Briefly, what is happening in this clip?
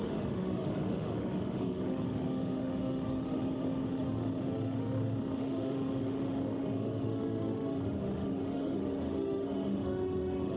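BMW 130i's 3.0-litre straight-six engine droning steadily, heard from inside the cabin at motorway speed over constant road and wind noise.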